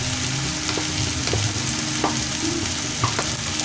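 Chopped onion, carrot and potato sizzling in hot oil in a steel kadhai, a steady hiss with a few short sharp crackles.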